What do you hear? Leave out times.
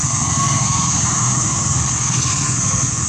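A steady motor drone, like an idling engine, runs without change under a constant high hiss.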